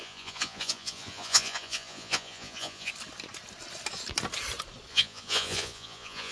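Chopsticks clicking and scraping against rice bowls, one of them metal, as children eat: a run of irregular light clicks, with a longer scrape or slurp near the end.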